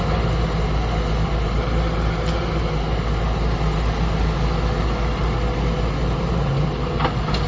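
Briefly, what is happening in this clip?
A SANY crawler excavator's heavy diesel engine running steadily while its bucket digs into broken rock and drops loads into a dump truck's steel body, with several bursts of rock scraping and clattering.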